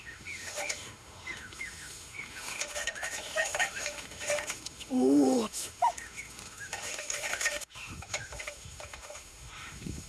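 Metal spoon clinking against a clay multi-well pan, in scattered light taps. About four and a half seconds in, a loud pitched animal call lasts about half a second.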